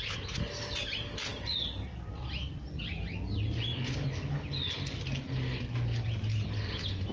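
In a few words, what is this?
bird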